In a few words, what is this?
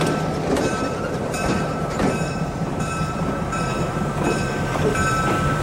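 train horn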